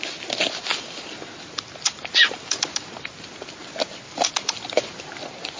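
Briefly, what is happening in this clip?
Central Asian Shepherd puppy gnawing raw meat on a bone, with faint scattered crunches and clicks.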